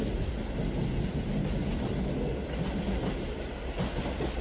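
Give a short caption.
Toy trains rolling along plastic track: a steady running rumble with dense, rapid clicking of the wheels over the track.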